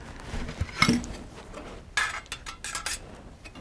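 Thin titanium panels of a Keith titanium folding wood stove clinking and tapping against each other as the stove is turned upright and its plate refitted. It is a loose scatter of light metallic clicks, busiest in the second half.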